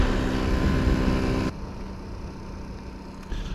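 Honda C90 Cub's small single-cylinder four-stroke engine running at road speed under loud wind rush on a helmet microphone. Not quite two seconds in the level drops abruptly to a quieter, steady engine hum with much less wind.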